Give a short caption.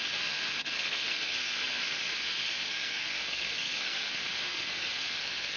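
5-inch gauge model LNER B1 4-6-0 steam locomotive running: a steady hissing rush of steam and wheels on the rails.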